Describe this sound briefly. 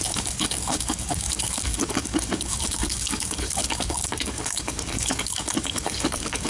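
Close-up crunching and chewing of chalk: a rapid, irregular run of crisp crunches as the chalk is bitten and ground between the teeth.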